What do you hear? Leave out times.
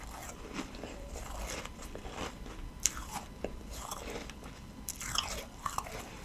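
A mouthful of ice being chewed up close, with many short crunches.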